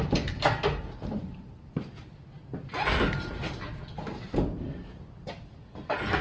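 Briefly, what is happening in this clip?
Clicks, knocks and scraping from a workshop engine hoist and its chain as a Toyota Starlet engine with gearbox attached is moved and lowered.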